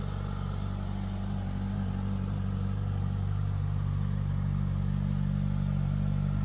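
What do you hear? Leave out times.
Suzuki GSX-S950's inline-four engine idling steadily.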